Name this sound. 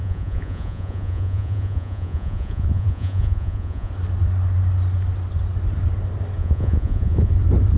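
wind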